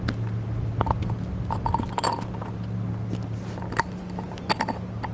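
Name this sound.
seashell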